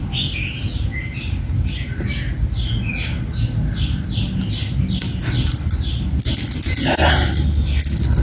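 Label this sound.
bird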